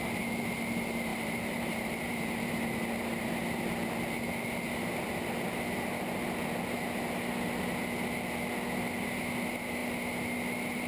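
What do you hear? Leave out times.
Motorcycle engine running at a steady cruising speed, its note holding almost constant, with wind rushing over the helmet- or bike-mounted camera's microphone.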